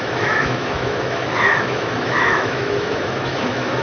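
Three short bird calls, spaced about a second apart, over a steady background hiss.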